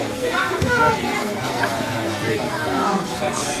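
Women's voices calling and shouting on a football pitch, a string of short shouted calls one after another.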